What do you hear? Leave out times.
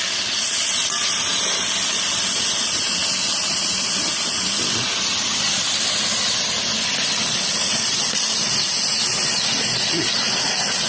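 Bottle gourd cubes sizzling in a steel wok, with a metal spatula stirring, scraping and knocking against the pan.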